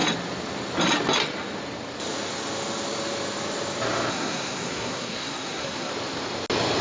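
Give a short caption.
Forging-shop noise.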